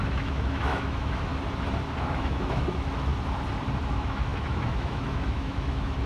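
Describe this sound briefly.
Keihan 3000 series electric train running at speed, heard from inside the front car: a steady rumble of wheels on rail, with occasional clacks over rail joints.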